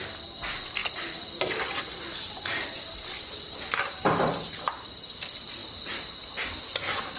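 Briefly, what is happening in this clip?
Crickets trilling in a steady chorus, with scattered knocks and scrapes of a plastic ladle against the bowl and pan as food is served.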